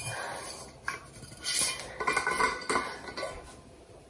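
Light clinks and knocks of an insulated stainless-steel water bottle and its lid being handled, a few scattered at first and a small cluster in the second half, fading out near the end.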